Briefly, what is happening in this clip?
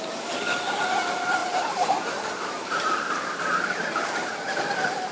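Drawn-out, wavering squeals rise above the steady hubbub of a busy supermarket, the sound of rubber dragging or wheels squeaking on a tiled shop floor.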